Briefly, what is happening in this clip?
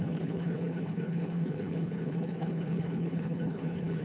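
Inside the cabin of a Boeing 737-800 taxiing, its engines giving a steady rumble and hum with a faint whine.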